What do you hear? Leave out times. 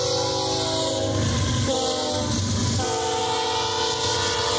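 BNSF freight locomotive's air horn sounding a long blast, a short one and another long one, the closing part of the long-long-short-long grade-crossing signal. The horn drops in pitch as the locomotive passes. Under it are the diesel engines' rumble and the rolling of the double-stack train.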